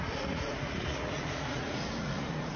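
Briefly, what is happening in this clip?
A car engine running at a fairly steady pitch.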